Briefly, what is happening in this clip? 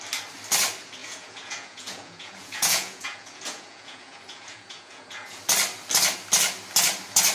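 Automatic horizontal labeling machine running: a few scattered clicks.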